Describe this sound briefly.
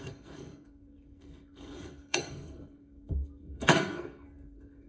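A knife slicing a red onion thinly by hand: a series of irregular cuts and scrapes.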